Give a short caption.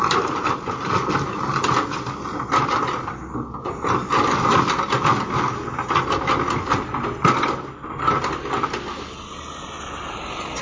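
Hydraulic excavator's diesel engine running steadily under load, with stones knocking and clattering again and again as the bucket digs and sorts rock.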